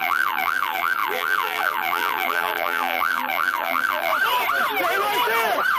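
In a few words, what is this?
siren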